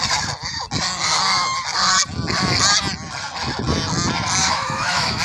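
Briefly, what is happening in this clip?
A flock of domestic geese honking nonstop, many short calls overlapping from several birds at once.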